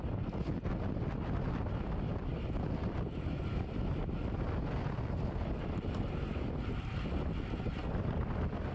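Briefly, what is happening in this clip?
Steady wind noise buffeting the microphone of a camera on a road bike moving at racing speed, a continuous rush heaviest in the low end.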